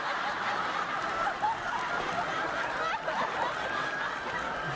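Concert audience laughing together, many voices at once, steady for several seconds and easing slightly near the end.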